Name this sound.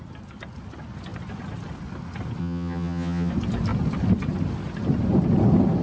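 thunderstorm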